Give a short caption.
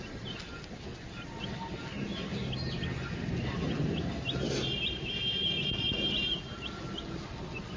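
Several young chicks peeping: faint, many short, high, downward-sliding peeps in quick runs throughout.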